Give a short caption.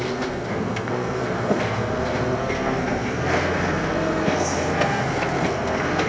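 Land Rover Series IIA short-wheelbase's 2.25-litre four-cylinder petrol engine running under way off-road, heard from inside the vehicle.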